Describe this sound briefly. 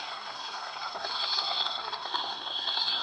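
Bachmann Class 37 model locomotive's factory-fitted DCC sound decoder playing its diesel engine sound through an upgraded double iPhone speaker, with high whistling tones over the engine note. The model's wheels click and rattle on the track.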